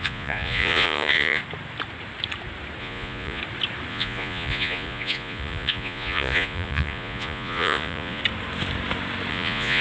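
Someone biting into and eating a slice of yellow watermelon: scattered short, wet crunches and bites. A louder rushing swell builds and cuts off about a second in.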